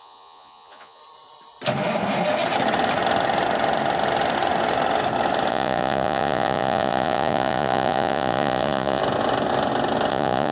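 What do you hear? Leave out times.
Ford LT9000 heavy truck's diesel engine on a cold start.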